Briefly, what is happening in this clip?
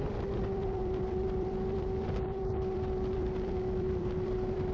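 Snowmobile engine running at a steady cruising speed, heard from on board.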